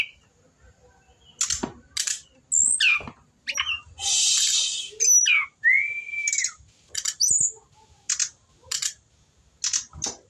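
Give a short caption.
Brown-chested jungle flycatchers calling, a male kept beside a female: a busy run of sharp clicking ticks and high thin chips.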